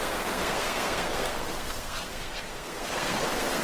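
Small waves washing onto a sandy beach, swelling twice, with a few faint ticks in the middle.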